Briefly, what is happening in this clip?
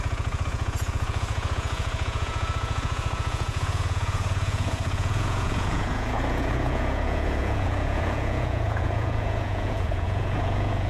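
KTM 390 Adventure's single-cylinder engine running at low revs as the bike is ridden along a dirt trail.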